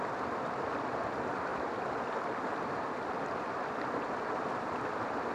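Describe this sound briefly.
River water rushing steadily over a small rock cascade between boulders, recorded close to the water's surface.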